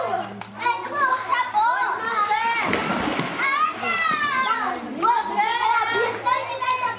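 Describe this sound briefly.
A group of children shouting, calling and chattering as they play in a swimming pool.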